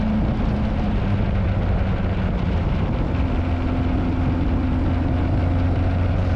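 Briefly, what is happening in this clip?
Dune buggy engine running as the buggy drives on pavement, under a steady rush of road and wind noise.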